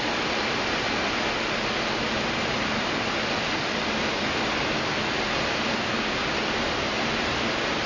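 Steady machinery noise in a large hall: a loud, even hiss with a faint constant hum beneath it.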